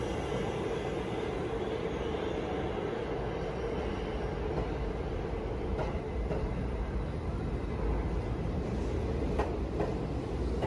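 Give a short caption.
New York City subway train running through the station: a loud, steady rumble of wheels and motors.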